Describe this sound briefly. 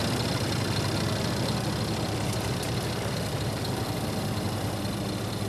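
Scania R480 truck's diesel engine idling steadily, with a few brief sharp knocks.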